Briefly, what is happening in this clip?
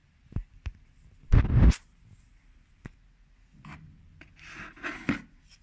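Handling noises around a folding knife in its cardboard box: a couple of light clicks.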